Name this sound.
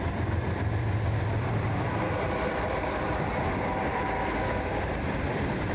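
freight train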